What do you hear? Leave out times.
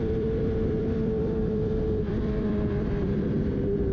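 Kawasaki Ninja ZX-10R's inline-four engine running at a steady cruise, its pitch shifting in small steps several times, with wind noise.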